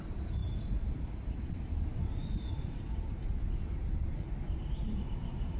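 Outdoor ambience: a steady low rumble with a few short, high bird chirps scattered through it.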